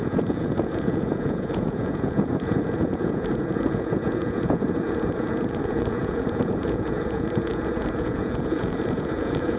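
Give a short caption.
Steady wind noise buffeting a bike-mounted camera's microphone as a road bicycle descends at about 55 km/h, mostly deep rumble, with the odd faint click.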